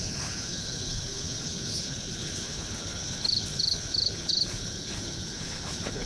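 Steady high-pitched drone of an insect chorus in the forest. About three and a half seconds in, four short, loud chirps come in quick succession.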